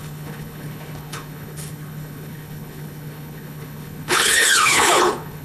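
Electric hand drill run once for about a second at the top screw hole of a door hinge on an aluminium door frame, its pitch rising as it speeds up and then falling as it winds down.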